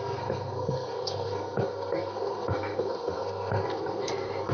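Sofrito of caramelized vegetables and crushed tomato bubbling in a pan over raised heat, with soft pops and plops about once a second over a faint steady hum.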